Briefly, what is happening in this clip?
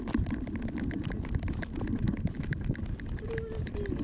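Rubbing, rustling and many small clicks and knocks from a camera strapped to a small dog's harness, jostled with each step as the dog walks.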